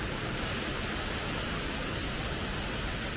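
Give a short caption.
Steady rush of water at a man-made canal waterfall: water spilling over a ledge and falling as a curtain into churning white water.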